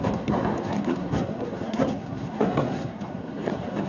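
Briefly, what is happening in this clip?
Pen writing on paper: faint, irregular scratching strokes as handwritten words are put down.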